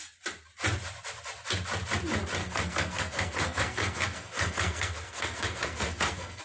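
A head of cauliflower being grated on a metal box grater standing in a steel plate: quick, even scraping strokes that start about half a second in and keep going.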